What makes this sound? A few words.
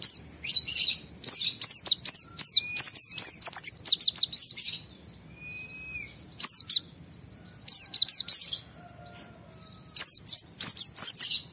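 white-eye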